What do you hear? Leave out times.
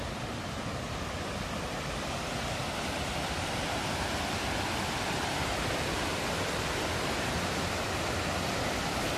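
Water pouring over a small concrete dam spillway.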